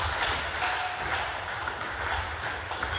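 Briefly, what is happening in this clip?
Table tennis rallies: the plastic ball clicking off the paddles and bouncing on the table in quick alternation, over and over.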